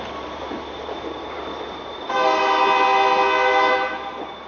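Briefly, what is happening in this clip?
Diesel locomotive horn sounding two long blasts.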